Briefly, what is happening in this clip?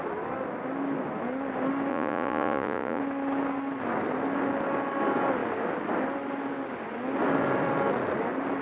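Snowmobile engine running hard under the rider, its steady high note broken again and again by quick rises and falls in pitch as the throttle is worked, over a constant rushing noise.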